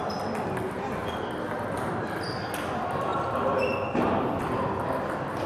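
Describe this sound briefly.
Table tennis rallies: the ball clicks sharply off the bats and the table in quick, irregular runs, with more ball sounds from other tables mixed in. Voices murmur steadily underneath.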